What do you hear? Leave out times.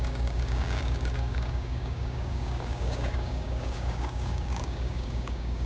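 A steady low droning hum, with faint scattered clicks and rustles throughout.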